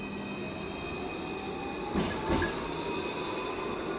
Whitehorse Rd, Balwyn VIC, Australia - Exit train, cross road
exiting 109 tram and cross the road in balwyn